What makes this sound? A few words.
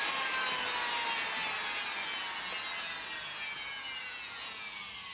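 rotary tool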